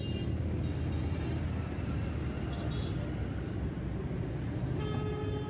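Steady traffic noise from a busy road, with a vehicle horn sounding for about a second near the end.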